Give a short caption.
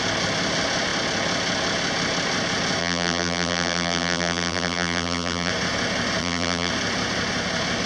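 Six-cylinder diesel engine of a 1982 International S1954 bucket truck idling steadily.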